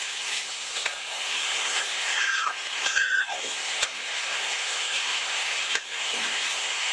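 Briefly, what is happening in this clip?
Greens frying in a pan with a steady sizzle, with a few sharp knocks of stirring.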